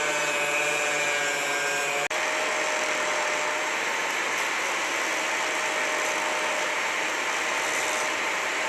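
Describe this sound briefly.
Angle grinder with a cutting disc cutting through the steel of an old circular saw blade: a steady motor whine over the hiss of the disc grinding metal, the pitch shifting a little a few times.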